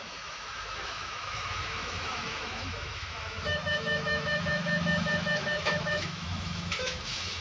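ATM cash dispenser working through a withdrawal: midway it runs for a couple of seconds with a low hum and a rapid, even pulsing, about five a second, as the notes are counted out, over a steady hiss.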